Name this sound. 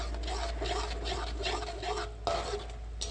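wok stirring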